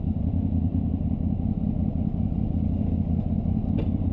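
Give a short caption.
Honda VFR Interceptor's V4 engine idling steadily.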